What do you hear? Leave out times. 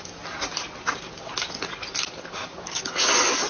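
Noodles being eaten with chopsticks: wet chewing and lip smacks throughout.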